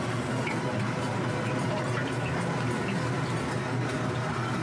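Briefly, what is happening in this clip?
Hot oil sizzling steadily around a pancake being deep-fried, with a few light clicks of metal tongs.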